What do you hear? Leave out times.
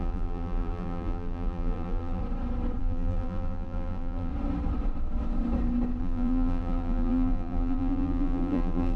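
JR West 221 series electric train accelerating. The traction motor whine glides steadily upward in pitch over a constant rumble of wheels on rail.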